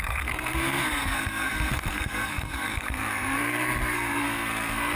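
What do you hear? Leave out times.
ATV engine running under way, its pitch rising and falling several times as the throttle is worked, with a steady noisy rush and frequent knocks and rattles as the machine runs over the rough gravel track.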